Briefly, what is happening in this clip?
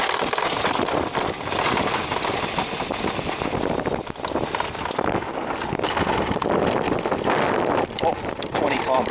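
Electric scooter ridden over rough asphalt: wind buffeting the microphone, tyre noise and the frame rattling with many sharp clicks.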